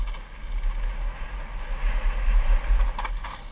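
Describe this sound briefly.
Mountain bike descending a dirt trail at speed, heard from a bike- or rider-mounted GoPro: steady low wind buffeting and the rushing rumble of tyres and frame over the dirt, swelling and easing with speed, with a few sharp clicks and knocks from bumps.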